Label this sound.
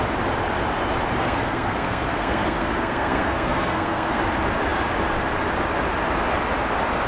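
jet engine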